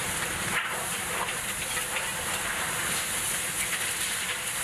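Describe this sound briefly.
Category 4 hurricane eyewall winds blowing through a city as a loud, unbroken rush of noise, with a few faint knocks mixed in.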